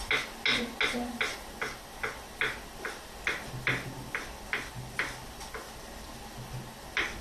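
Kitchen knife cutting a boiled carrot on a wooden cutting board: a steady run of crisp cuts, about three a second, with a short pause about five and a half seconds in.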